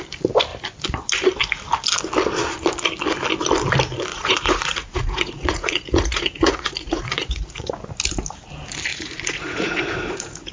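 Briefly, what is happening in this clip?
A person chewing and biting crispy noodle wraps close to the microphone: crunching and wet chewing with many small sharp crackles.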